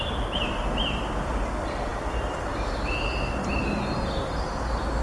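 Small garden birds chirping in short high notes, several in quick succession near the start and another run about halfway through, over a steady low rumble of background noise.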